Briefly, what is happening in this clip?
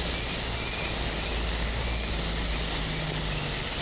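Beef sizzling on a hot stone slab, a steady hiss, over a low rumble.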